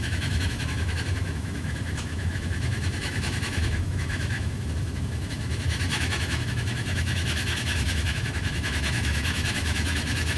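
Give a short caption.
Graphite pencil shading on drawing paper: faint scratchy strokes that stop briefly a few times, over a low steady hum.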